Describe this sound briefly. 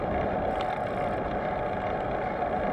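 Steady drone of a bike riding along a road, a continuous mix of running and wind noise at an even pace.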